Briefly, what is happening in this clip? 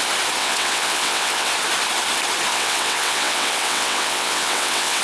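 Creek water rushing steadily over a fallen log in a shallow riffle, an even hiss.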